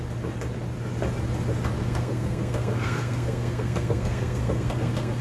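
A soccer ball being tapped back and forth between the feet on a rug, heard as soft irregular taps and shuffles over a steady low hum.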